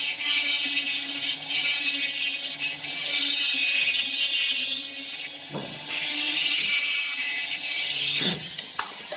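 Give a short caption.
Small pencil-type die grinder spinning up and grinding on a steel plate: a steady whine under harsh metal-on-metal grinding.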